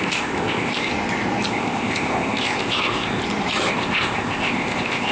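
Close-miked chewing of king crab meat coated in sauce, with wet mouth sounds and sharp clicks scattered through.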